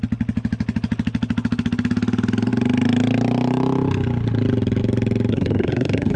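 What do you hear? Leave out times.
Single-cylinder engine of a custom bobber motorcycle built on a Yamaha Scorpio, running with rapid, even firing pulses.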